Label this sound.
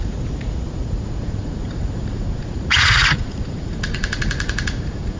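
airsoft gun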